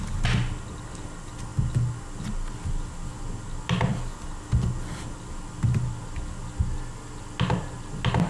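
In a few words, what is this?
computer keyboard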